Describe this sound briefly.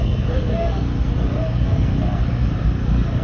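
A steady low engine-like hum runs throughout, with the voices of people talking in the background.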